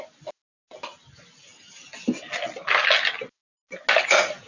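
Drinking through a straw from a plastic tumbler: a brief quiet sip, with faint handling sounds of the cup before it.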